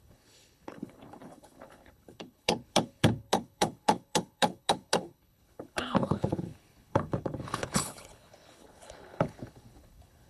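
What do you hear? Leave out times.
Hammer blows struck over and over.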